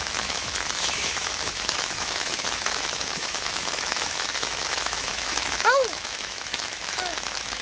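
Steady rain falling on lake water and a wooden boardwalk. About six seconds in, a short, high voice-like call cuts through once, with a fainter one just after.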